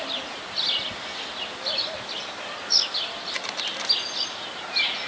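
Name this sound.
bird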